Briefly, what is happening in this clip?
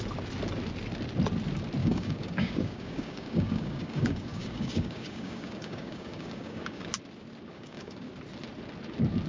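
Rain pattering on a Tesla Model X's roof and windshield, heard inside the cabin over the low rumble of tyres on wet road.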